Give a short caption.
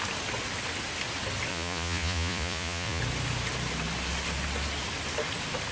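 Steady rain falling on a shallow pool of water: an even hiss of drops with occasional louder single drips.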